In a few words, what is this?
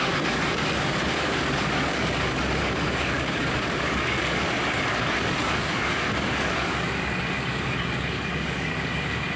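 snow blower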